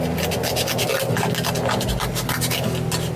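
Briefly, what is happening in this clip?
Scissors cutting through cardboard: rapid, irregular scratching and rubbing strokes.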